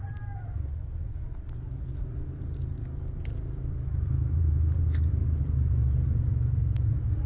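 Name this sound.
rumble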